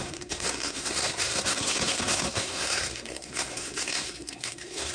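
Thin black plastic wrapping crinkling and crackling as it is pulled and unfolded by hand from a toy figure, loudest about one and a half seconds in.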